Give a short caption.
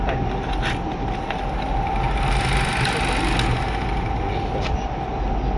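Portable film projector's mechanism running faintly.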